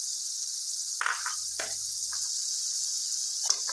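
Chana daal sizzling and simmering in a steel pot, a steady high hiss, with a few light knocks and clatters about a second in and again near the end as whole green chillies go in and a wooden spatula touches the pot.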